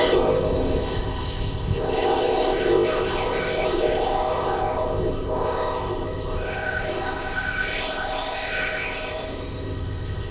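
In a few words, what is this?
train horn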